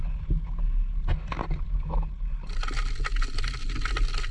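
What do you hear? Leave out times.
Shallow seawater sloshing and splashing over a steady low rumble, with a few sharp splashes.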